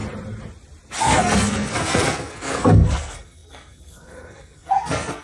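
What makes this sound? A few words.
paper rustling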